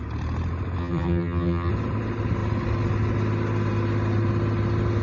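Swaraj 744 FE tractor's three-cylinder diesel engine running steadily under load, pulling a fully loaded sugarcane trolley; it grows louder from about half a second in as it comes closer.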